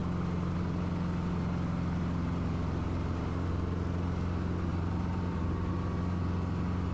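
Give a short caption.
Schweizer 269C-1 helicopter's four-cylinder Lycoming piston engine and rotors running steadily, heard from the open cockpit as a loud, even low hum with no change in pitch.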